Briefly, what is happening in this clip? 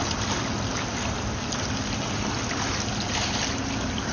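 Wind buffeting the microphone over small waves lapping, with a low steady drone underneath.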